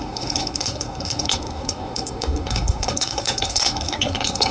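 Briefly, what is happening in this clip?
Mustard seeds beginning to crackle and pop in hot oil in a steel pan, a sign that the oil is hot enough for tempering.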